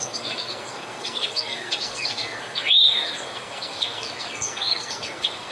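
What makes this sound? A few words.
eastern towhee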